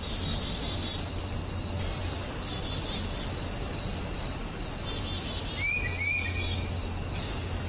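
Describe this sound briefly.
Insects chirring steadily at a high pitch.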